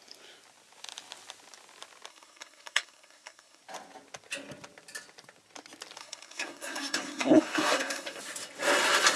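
Wire-mesh basket rattling and scraping on the metal rack of a toaster oven as it is slid in: a string of light metallic clicks and scrapes that grows busier and louder in the last few seconds, with a brief squeak of wire on metal.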